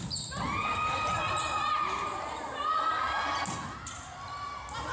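Several high-pitched voices shouting and cheering during a volleyball rally, with long held yells that rise about a third of a second in and fade near the end.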